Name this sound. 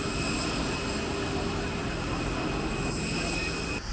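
vehicle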